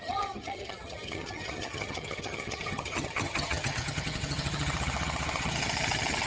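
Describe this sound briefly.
A small engine.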